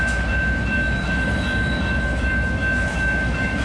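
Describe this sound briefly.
Freight cars of a Canadian National mixed train rolling past at a grade crossing: a steady, loud rumble of wheels on rail, with a constant high-pitched tone running through it.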